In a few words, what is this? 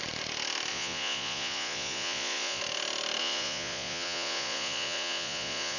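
impact wrench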